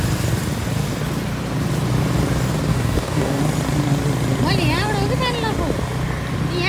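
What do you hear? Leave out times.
Steady drone of a vehicle engine and road noise heard while riding along a street.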